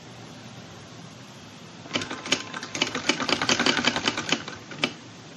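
Black, gold-decorated sewing machine stitching pleats into fabric: a short run of rapid clicking stitches starting about one and a half seconds in and lasting a little over two seconds, then two single clicks near the end.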